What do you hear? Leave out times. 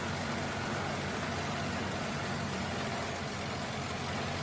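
Allis-Chalmers WD tractor's four-cylinder engine running steadily under load while it drives a two-row mounted corn picker through standing corn, the picker's working noise mixed in with the engine.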